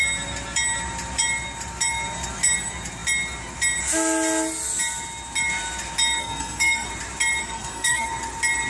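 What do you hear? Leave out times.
Norfolk Southern freight train's diesel locomotives running past with the lead unit's multi-note air horn sounding.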